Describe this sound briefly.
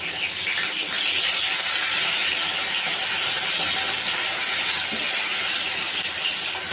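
Catla fish steaks sizzling as they fry in hot oil in an iron kadai.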